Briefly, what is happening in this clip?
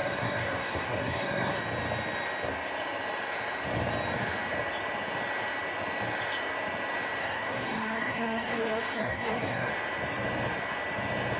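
Electric hand mixer running at one steady speed, its beaters whipping double cream in a glass bowl: a steady high-pitched motor whine over a whirring hiss.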